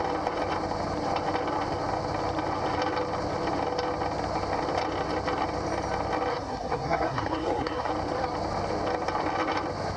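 An off-road vehicle's engine running steadily, with no revving.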